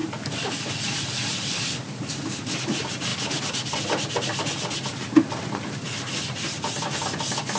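A sponge loaded with ink is rubbed back and forth over cardstock-weight designer paper, inking it. It makes a soft, steady scrubbing of quick, repeated strokes, with one light tap about five and a half seconds in.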